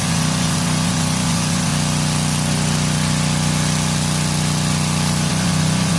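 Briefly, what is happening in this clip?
Engine of a homemade Lucas Mill-style swing-blade sawmill running steadily while its circular blade rips a log, with a constant hiss of cutting.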